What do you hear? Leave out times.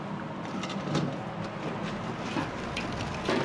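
Fried chicken pieces being tipped into a large steel wok and tossed through sticky sauce with a wooden spatula and a plastic plate.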